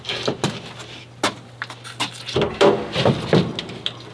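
A large sheet of OSB being handled and tipped on edge: a run of irregular wooden knocks, bumps and scrapes, with the loudest cluster of sharp knocks a little past halfway through.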